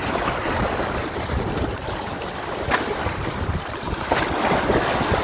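Sea water sloshing and lapping against rocks and the metal steps of a ladder, with wind buffeting the microphone. Two short, sharper splashes come about three and four seconds in as a swimming dog reaches the ladder and starts to climb out.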